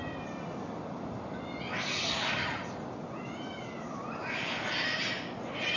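Two male stray cats in a standoff over a female: a drawn-out wavering yowl tails off at the start, followed by harsh hissing bursts about two and five seconds in with a short yowl between them, and another hiss as they lunge into a grapple near the end.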